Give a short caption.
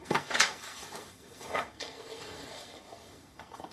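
Paper and craft supplies handled on a tabletop: several light knocks and clicks.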